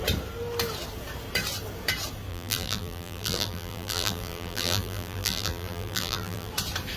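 Metal ladle knocking and scraping against a large metal kadai (wok) as rice is stirred and tossed, one stroke about every two-thirds of a second.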